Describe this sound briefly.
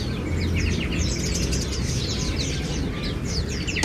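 Many small caged songbirds chirping over one another, a dense chorus of short, high, falling chirps, over a steady low background hum.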